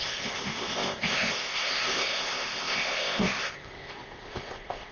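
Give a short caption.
Tool noise from work on a snow blower: a short burst.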